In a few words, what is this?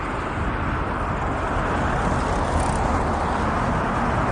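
inline skates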